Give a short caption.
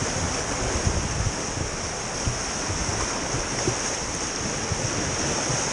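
Steady rush of whitewater rapids on the Ganges around an inflatable raft, with wind buffeting the action camera's microphone.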